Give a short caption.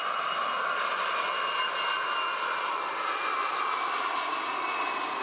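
Douglas DC-8-62's four Pratt & Whitney JT3D turbofans on landing approach, passing low overhead.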